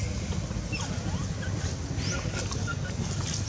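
Outdoor background: a steady low rumble with faint, short bird-like chirps and whistles scattered over it.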